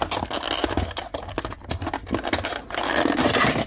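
Small cardboard box being opened by hand and a clear plastic blister slid out of it: a run of light clicks, papery scraping and plastic crinkling, busiest near the end.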